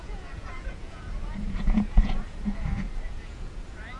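Indistinct voices, with a cluster of low knocks and thumps around the middle; the loudest comes about halfway through.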